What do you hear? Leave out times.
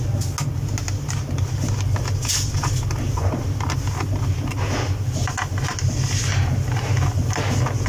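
Irregular small clicks and scrapes of fingers and a pry tool working at the rubber foot strip and seam of an HP Envy 15 laptop's bottom cover, over a steady low hum.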